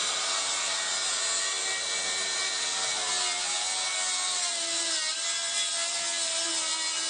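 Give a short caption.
A few handling clicks.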